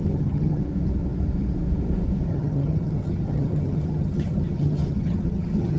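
Steady low running rumble heard inside a moving tram, the motors and wheels on the rails, with a couple of faint clicks or rattles in the second half.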